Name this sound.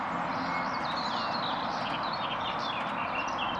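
outdoor ambience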